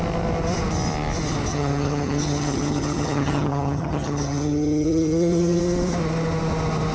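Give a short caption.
Koshine XN 105 pit bike's single-cylinder engine revving hard under acceleration, shifting up again and again.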